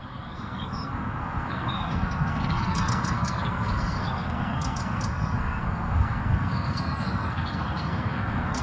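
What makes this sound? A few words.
birds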